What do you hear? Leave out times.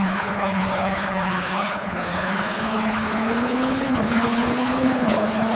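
Škoda Fabia FR16 hill-climb race car accelerating hard uphill at full throttle.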